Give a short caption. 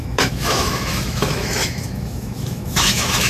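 Wooden spoon stirring and scraping a thick, lumpy mix of brown sugar, butter and corn syrup in a saucepan.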